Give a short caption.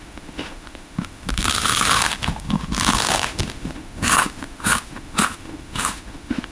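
A person biting into and chewing crunchy food.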